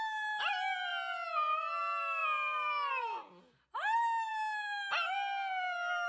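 A black-and-white husky-type puppy howling: two long howls, each rising sharply at the start and then sliding slowly down in pitch before trailing off.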